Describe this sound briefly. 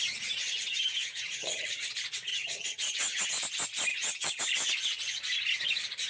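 A flock of lutino and albino budgerigars chattering and chirping without a break while feeding together on millet.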